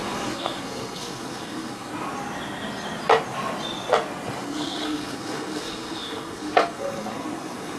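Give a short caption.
Wooden rolling pin knocking and clacking against a metal rolling board as bhatura dough is rolled out.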